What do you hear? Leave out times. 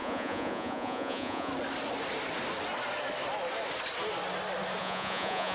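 Rally car engine run hard at speed on a gravel stage, its note stepping down in pitch late on as the car goes by, over crowd noise.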